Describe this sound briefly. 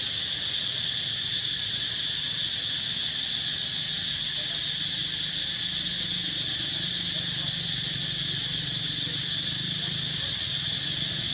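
Loud, steady, high-pitched insect chorus buzzing without a break, with a low rumble underneath.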